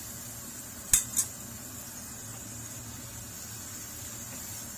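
Two sharp knocks against a frying pan about a second in, a quarter-second apart, as boiled pasta goes into the pan of sauce and is stirred, over a steady low background hum.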